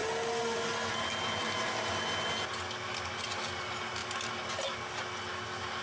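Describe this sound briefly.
Steady machinery hum of a research vessel, heard in its wet lab.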